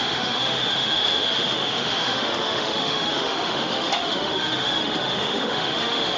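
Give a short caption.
A boat's engine running steadily in rough seas: a low hum and a high steady whine under the rush of wind and breaking waves, with wind buffeting the microphone.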